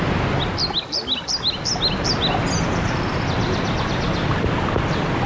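A forest songbird singing a quick run of about ten short, high sweeping chirps over roughly two seconds, followed by a fainter rapid trill, against a steady background hiss. Two small clicks come near the end.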